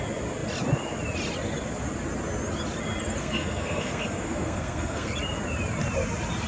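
Outdoor ambience: steady background noise with a continuous high-pitched drone, and repeated short chirps of small birds, each a quick rising-and-falling note.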